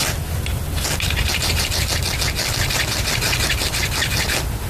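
Ferro rod scraped repeatedly and fast with a striker to throw sparks into tinder: one scrape at the start, then a quick run of rasping strokes from about a second in until near the end.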